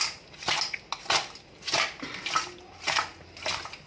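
A hand mixing raw fish pieces with salt and turmeric in a steel bowl: rubbing and squishing strokes repeated about twice a second.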